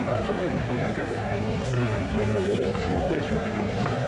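Indistinct talking of people in a large hard-floored hall, with footsteps of high-heeled boots clicking on the polished floor.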